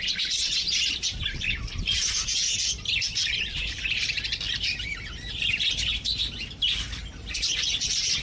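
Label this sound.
budgie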